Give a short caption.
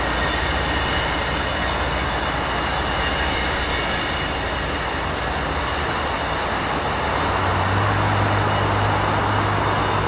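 Loaded coal train pulling out under power behind BNSF diesel locomotives, a deep engine drone under the rumble of the cars, with steady high-pitched wheel flange squeal as the cars work around a curve.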